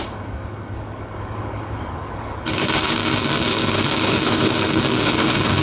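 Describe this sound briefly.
Electric welding arc crackling as a crack in a Polaris Sportsman 800's exhaust is welded.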